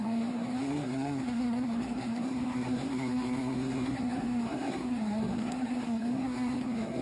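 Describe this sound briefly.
Dirt bike engine running under way, its pitch rising and falling with the throttle.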